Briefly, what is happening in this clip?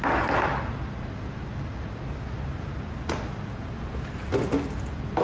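Handling noise from a rubber power cord and a plastic electrical enclosure being picked up, turned and knocked against a hard tabletop.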